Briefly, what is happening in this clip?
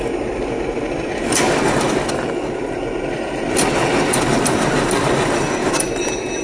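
The electric drivetrain of an HG P802 8x8 RC truck (550 brushed motor and geared axles) whirring under load as it crawls up a rock slab.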